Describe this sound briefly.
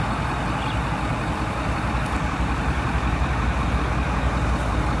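Distant CN freight train approaching.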